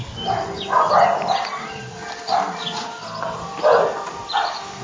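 A dog barking, about six short single barks at uneven intervals, with small birds chirping.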